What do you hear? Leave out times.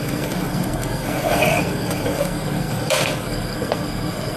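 Several light clicks and knocks of a marker and a long plastic ruler being handled against a whiteboard.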